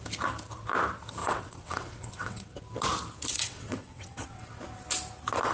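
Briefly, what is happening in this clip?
A thin, crisp snack being bitten and chewed close to the microphone: irregular sharp crunches.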